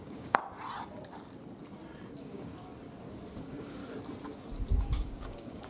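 Long knife slicing through smoked beef on a wooden cutting board: a sharp tap of the blade on the board about half a second in, then quiet cutting with a few soft knocks near the end.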